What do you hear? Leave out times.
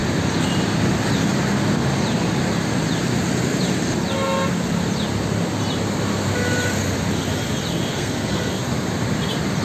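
Steady rushing of floodwater pouring through a stream channel.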